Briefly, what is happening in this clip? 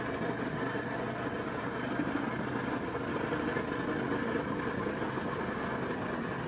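Motorcycle running at a steady cruising speed on a mountain road, its engine hum under an even rush of road and wind noise.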